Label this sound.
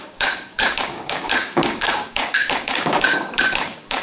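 tapping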